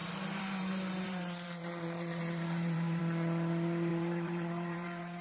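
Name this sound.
rally car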